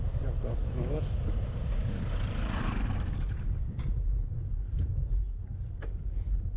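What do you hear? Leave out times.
Steady low rumble of wind buffeting a moving action camera's microphone.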